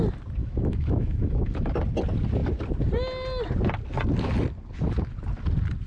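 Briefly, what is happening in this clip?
Wind buffeting the microphone over a steady low rumble while a wet nylon trammel net is hauled into the boat, with many short rustles and knocks of net and floats against the hull.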